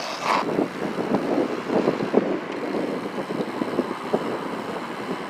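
Riding noise from an electric mountain bike pulling away from a stop: wind on the microphone and tyre and road noise, with irregular light rattles and knocks from the bike as it picks up speed.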